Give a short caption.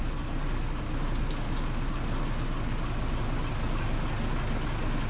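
Steady low rumble of a heritage diesel train on a preserved railway line, with no clear rhythm.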